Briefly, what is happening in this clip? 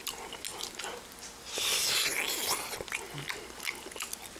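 A person eating close to the microphone: chewing and mouth smacking, with many short sharp clicks and a few longer hissing stretches.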